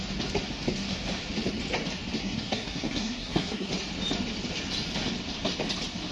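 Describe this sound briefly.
Passenger train rolling along a station platform, its wheels clicking over the rail joints in a steady, uneven run of knocks over a low rumble.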